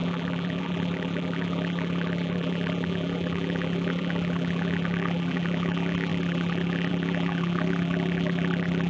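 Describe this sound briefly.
Garden tractor engine running steadily under load while pulling a weight-transfer sled, growing slowly louder as it nears.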